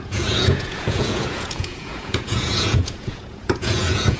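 Utility knife blade scraping through paper label strips on a bare tabletop with no cutting mat under it: a few rasping strokes of about a second each, with small sharp clicks between them.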